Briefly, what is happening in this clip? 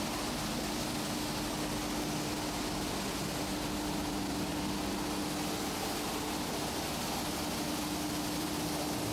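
MAXIS automatic carpet washing machine running: its row of rotating disc brushes scrubbing wet, foamy rugs under water feed, a steady motor hum over a constant rush of water and scrubbing noise.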